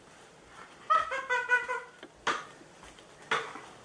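A girl's high-pitched, wordless cry in short broken bits about a second in, then two sharp sudden sounds about a second apart.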